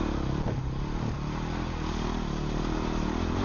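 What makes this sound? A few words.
dirt bike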